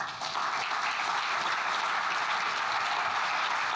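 Large audience applauding. The clapping starts a moment in and holds steady.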